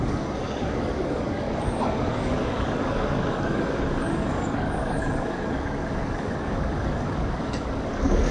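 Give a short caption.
Steady road traffic noise around a moving bicycle.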